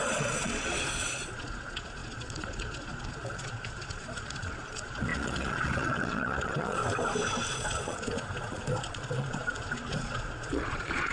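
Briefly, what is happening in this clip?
Scuba diver breathing through a regulator, heard underwater through the camera housing.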